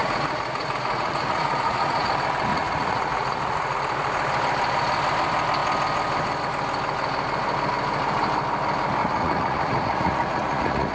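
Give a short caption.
2008 International 7600 plow truck's diesel engine idling steadily, with a steady whine over the rumble.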